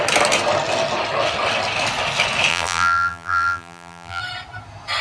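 Battery-powered toy train engine running on plastic track, its small motor and gears whirring steadily, with a click about half a second in. The whirr cuts off about three seconds in, followed by two short high chirps.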